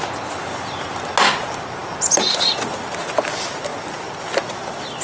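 Sharp plastic clicks and snaps from a vinyl dryer vent hood as its louvered flap cover is unclipped and pulled off by hand: about five separate clicks, the loudest about a second in.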